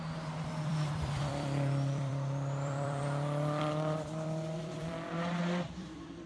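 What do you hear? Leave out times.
Hillclimb race car engine revving hard and shifting through the gears, its pitch climbing in steps, dropping back and climbing again.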